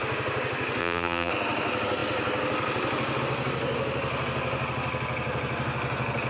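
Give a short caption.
Kamco two-wheel power tiller's single-cylinder diesel engine running steadily as the tiller is ridden in circles over spread straw, its pitch rising and falling only slightly.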